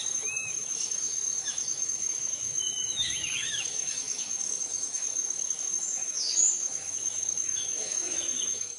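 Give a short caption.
Looped nature ambience: a steady high insect trill with scattered short bird chirps and calls.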